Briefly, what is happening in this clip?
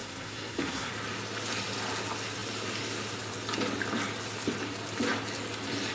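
Wooden spatula stirring and scraping thick moong dal halwa around a frying pan in irregular strokes, the mixture sizzling in ghee.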